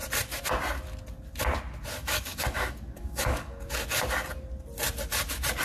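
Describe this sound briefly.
Chef's knife shredding a head of green cabbage on a wooden cutting board: repeated slicing strokes.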